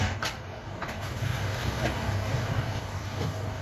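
Lidded frying pan of keema and cluster beans cooking on a gas stove: a steady low rumble with a faint sizzle, and a few light clicks at the start as the steel lid settles on the pan.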